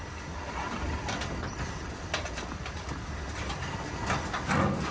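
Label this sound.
boat engine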